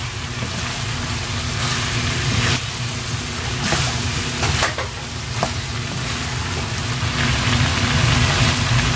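Pork empanada filling of pork, carrot, potato and green peas sizzling in a pan while it is stirred, with several sharp clicks of the spoon against the pan over a steady low hum.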